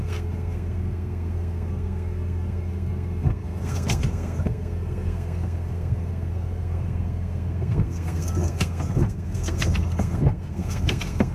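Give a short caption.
Car engine idling with a steady low hum, heard from inside the cabin.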